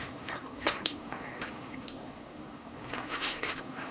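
A few faint clicks and light taps of small objects being handled on a tabletop, the sharpest about a second in, over a faint steady hum.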